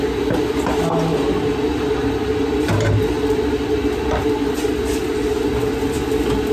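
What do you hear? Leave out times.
Wooden spatula scraping and knocking against a non-stick frying pan in a few short clacks.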